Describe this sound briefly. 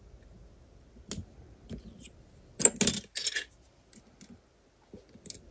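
Lock picks and a tension wrench working an Abus TS5000 lock cylinder: small scattered metallic clicks and scrapes.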